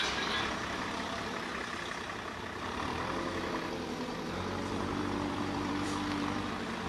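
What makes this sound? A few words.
tamping machine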